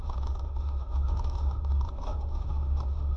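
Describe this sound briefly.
Steady low rumble of wind on the microphone and tyres rolling on a gravel path, from a mountain bike ridden at speed, with scattered light clicks and rattles from the bike.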